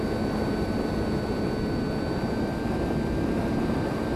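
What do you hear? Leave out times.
FX-61 Phantom flying wing's electric motor and propeller running steadily in flight, heard close up from on board: a constant hum with a higher whine over a steady rush of noise.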